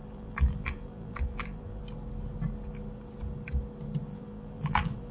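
Computer keyboard and mouse clicks: about ten light taps at irregular spacing, some in quick pairs, over a faint steady electrical hum.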